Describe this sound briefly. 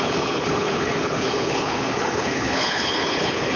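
Single-screw polystyrene sheet extrusion line running, a steady mechanical din with a faint steady high whine.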